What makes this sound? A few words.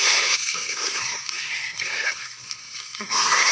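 frying pan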